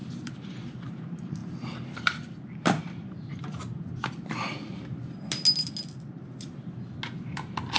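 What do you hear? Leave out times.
Irregular clicks, clacks and light knocks of hard plastic roof-rack foot pieces being handled and snapped together by hand.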